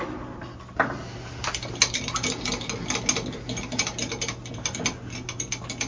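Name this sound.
lathe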